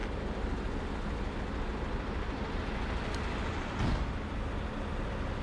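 Steady low rumble of an idling motor vehicle engine, with a brief swell about four seconds in.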